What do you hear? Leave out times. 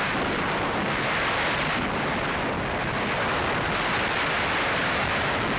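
Loud, steady wind noise buffeting the microphone of a camera on a skier racing downhill at speed, mixed with the skis running over hard-packed snow.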